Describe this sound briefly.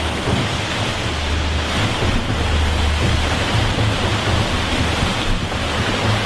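Rainstorm ambience: a steady, dense hiss of rain over a low rumble.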